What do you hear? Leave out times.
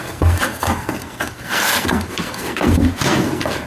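A cat knocking, scratching and pushing at a cardboard box.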